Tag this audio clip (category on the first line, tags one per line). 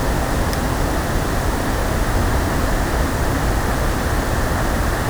Soundscapes > Nature
alice-holt-forest
field-recording
meadow
natural-soundscape
nature
phenological-recording
raspberry-pi
soundscape